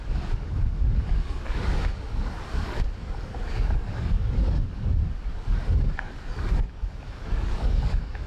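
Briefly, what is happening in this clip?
Strong gusting wind buffeting the microphone: a loud low rumble that swells and drops with each gust.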